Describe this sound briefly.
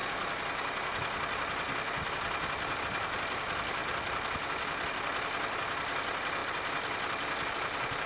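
Heavy diesel engines running: a wheel loader working beside an idling truck.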